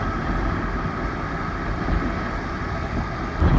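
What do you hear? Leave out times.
Motorcycle riding at road speed, a steady engine drone mixed with road and wind noise.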